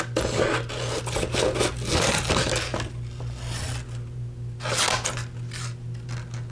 Sound effects > Objects / House appliances
Cutting paper with scissors. Recorded on Zoom H6 and Rode Audio Technica Shotgun Mic.